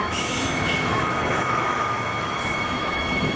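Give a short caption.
Israel Railways passenger trains, including red double-deck coaches, rolling slowly through curves and points.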